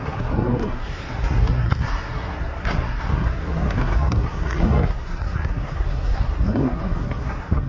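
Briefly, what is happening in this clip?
Ice hockey skate blades scraping and carving across the ice in repeated strides, close to the microphone, with wind rumbling on the microphone. Several sharp knocks of stick and puck are scattered through it.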